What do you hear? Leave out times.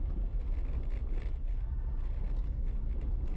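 Jeep Wrangler Unlimited driving along a dirt trail: a steady low rumble with many small knocks and rattles.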